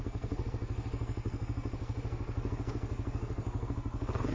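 Kawasaki Ninja 250SL's single-cylinder four-stroke engine running at low revs, with a steady, even pulse of firing strokes. The low engine note swells slightly near the end.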